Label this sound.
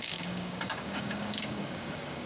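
ratchet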